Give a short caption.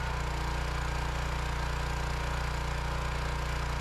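Small petrol engine of a hydraulic log splitter running steadily at a constant speed. Its note shifts slightly a few times as the ram is worked to split a log.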